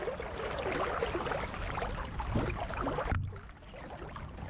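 Water rushing and splashing along the wooden hull of a Streaker sailing dinghy under sail, with wind buffeting the deck-mounted microphone. About three and a half seconds in, the noise drops suddenly, then builds again.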